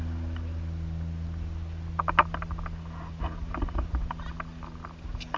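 Steady low hum of airflow over the camera during a tandem paraglider glide, fading gradually. About one and a half seconds in, scattered clicks and rattles from the harness and gear begin.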